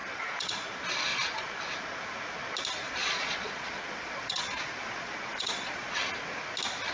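Computer mouse button clicking six times at uneven intervals. Each click is a sharp pair of ticks, followed shortly by a softer brush, over a steady background hiss.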